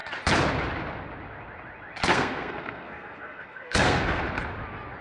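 Three loud firework bangs about two seconds apart, each sudden and then dying away over about a second, over a crowd's faint shouting.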